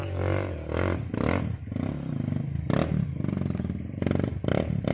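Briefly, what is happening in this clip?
Off-road dirt bike engine revving hard again and again, its pitch rising and falling with the throttle.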